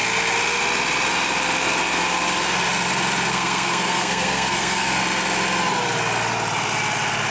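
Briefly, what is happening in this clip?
Massey Ferguson 260 tractor's diesel engine running steadily.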